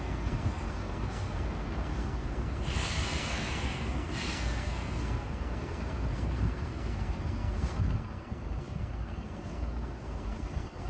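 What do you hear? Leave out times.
Traffic and wind on a wet city street: a steady low rumble.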